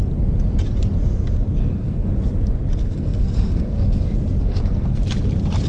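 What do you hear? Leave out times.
Steady low rumble of wind buffeting the microphone on an open beach, with short scrapes and clicks now and then.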